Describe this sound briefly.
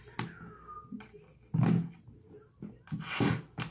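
Tarot cards being handled: scattered soft taps and knocks.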